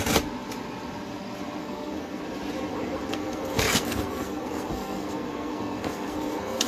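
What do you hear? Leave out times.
A steady machine hum with several fixed tones, broken by scattered knocks and rustles of handling.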